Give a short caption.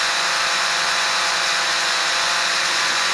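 Quadcopter's electric motors and propellers whirring steadily in flight, their pitch drifting slowly up and down as the throttle changes, over a constant thin high whine.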